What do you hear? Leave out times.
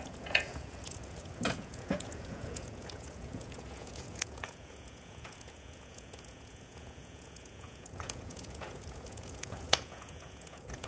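Wood fire burning in a wood stove with a lump of cattle dung on it.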